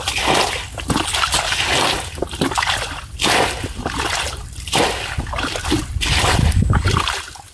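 Muddy water sloshing and splashing in repeated strokes, about one a second, as a bucket is dipped into a shallow puddle and tipped out, with trickling between the splashes.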